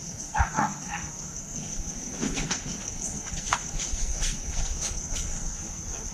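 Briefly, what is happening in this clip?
Crickets chirring faintly and steadily in the night.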